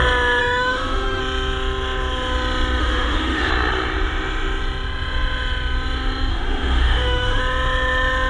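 Radio-controlled Avant Aurora 90 helicopter in flight, its motor and rotor whine running steadily with small rises and falls in pitch as it manoeuvres. A single sharp click sounds near the start.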